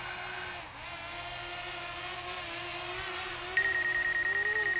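Small quadcopter drone's propellers humming with a wavering pitch as it is brought down to land. About four seconds in, a rapid high beeping starts: the obstacle-avoidance warning as the drone closes in on a house wall.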